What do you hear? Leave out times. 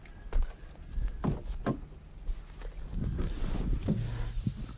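Handling sounds of a BMW M3 F80: steps on a dirt track, clicks and knocks as the driver's door is opened, and shuffling as someone gets into the seat.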